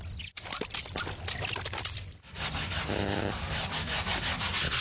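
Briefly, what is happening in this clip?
Hand-scrubbing a wet, soapy motorcycle wheel and tyre.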